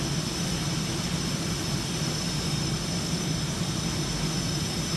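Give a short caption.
Blue Angels F/A-18's twin jet engines idling on the ramp: a loud, steady rumble with a constant high-pitched whine over it.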